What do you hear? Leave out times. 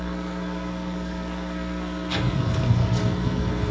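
Steady electrical buzz and hum on an open audio line, a stack of fixed tones.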